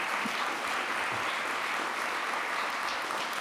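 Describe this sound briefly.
A large seated audience applauding.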